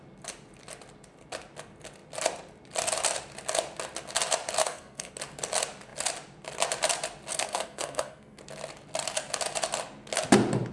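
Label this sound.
speedcube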